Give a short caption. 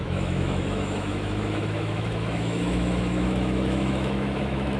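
Engine and road noise inside a moving vehicle's cab, a steady low rumble while creeping in traffic.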